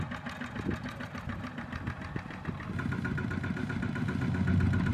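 Single-cylinder diesel engine of a Kubota two-wheel walking tractor running steadily under load. It grows louder about halfway through.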